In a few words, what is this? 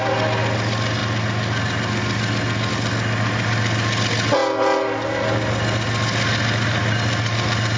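freight train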